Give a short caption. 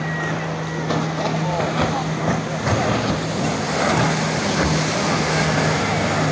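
Churning river water rushing and splashing in the wake of a passing motorboat, with the boat's engine humming steadily and people chattering along the bank.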